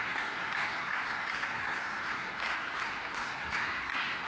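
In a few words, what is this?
applause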